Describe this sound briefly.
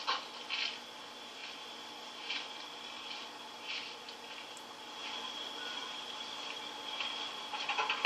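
Rustling and snapping in woodland undergrowth over a steady high hum, heard from a film soundtrack through a TV speaker.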